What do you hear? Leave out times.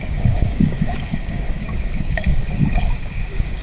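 Muffled underwater water noise heard through a submerged camera's waterproof housing: irregular low rumbling and gurgling surges.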